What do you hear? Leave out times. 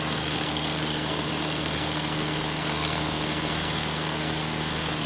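Truck engine running at a steady pitch.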